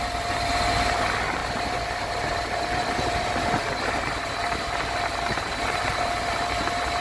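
Van engine idling steadily, its newly replaced serpentine belt turning the pulleys quietly with no squeaking.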